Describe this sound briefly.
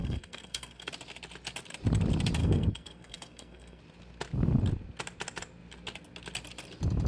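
Fast typing on a cheap Chonchow membrane gaming keyboard, sold as having Cherry MX Blue switches: a dense run of loud, plasticky keycap clacks.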